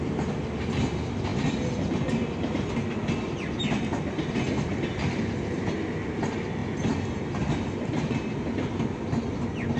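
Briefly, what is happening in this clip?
LHB passenger coaches of an arriving train rolling past slowly, with steady wheel rumble and clicking over the rail joints and short high squeaks from the wheels now and then.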